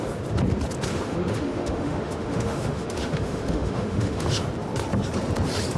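Live boxing ringside sound: a steady arena crowd hum broken by a handful of sharp knocks from gloved punches and the fighters' footwork on the ring canvas. The loudest knocks come about half a second in and again about four and a half seconds in.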